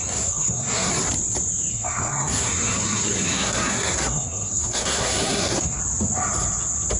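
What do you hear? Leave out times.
A steady, thin, high-pitched insect drone outdoors, under faint scraping, rustling and small clicks from hands tracing a marker around a metal frame on a van's painted steel roof.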